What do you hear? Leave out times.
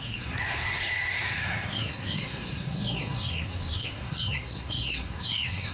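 Rooster crowing a few times with hens clucking in the background, over a small bird's quick falling chirps that repeat steadily throughout.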